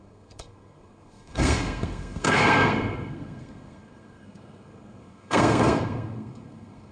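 Three heavy thuds, each dying away in a long echo, about one and a half, two and a half and five and a half seconds in, the second the loudest, with a faint click about half a second in.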